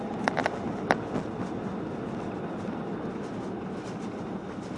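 Steady cabin noise of an Airbus airliner rolling along the ground after landing: an even rumble of the engines and wheels. A few sharp clicks or knocks come about half a second to a second in.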